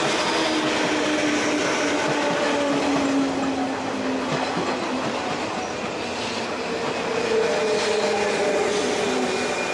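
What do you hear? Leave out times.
JR West 201 series electric train running past.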